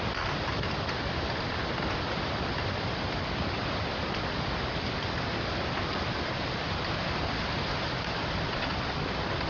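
Steady rushing of a mountain stream swollen by monsoon rain, with a few faint ticks of footsteps on the rocky trail.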